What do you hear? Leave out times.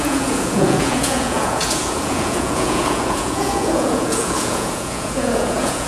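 Steel longswords and armour clattering during armoured sword drills.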